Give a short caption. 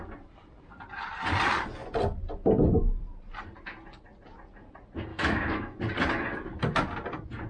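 Irregular knocks, thuds and scraping from builders handling timber roof beams and moving about on a block wall.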